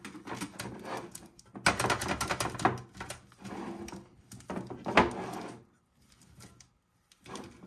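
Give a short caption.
Tin jack-in-the-box being handled.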